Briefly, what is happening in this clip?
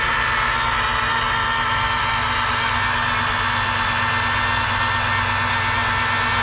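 Makita rotary polisher running steadily with a steady whine, its foam pad buffing polish into a yacht hull.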